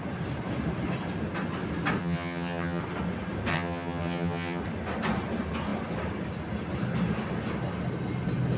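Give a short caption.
Freight train of railway tank cars rolling past: a steady rumble of steel wheels on the rails.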